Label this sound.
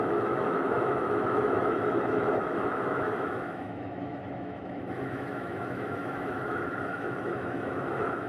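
metal lathe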